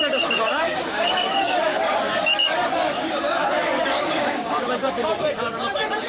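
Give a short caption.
A large crowd of spectators talking and calling out at once, many voices overlapping at a steady loud level.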